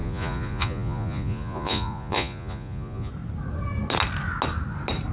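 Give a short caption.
A metal rod striking terracotta pot shards laid on a flat stone, cracking them down into red grit. The knocks are sharp and irregular.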